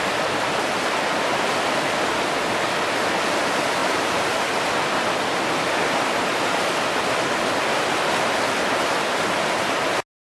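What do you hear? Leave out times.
River rushing over rapids in white water.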